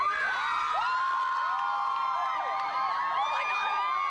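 A crowd of fans screaming in many overlapping high-pitched voices, a steady loud din of shrieks and cries.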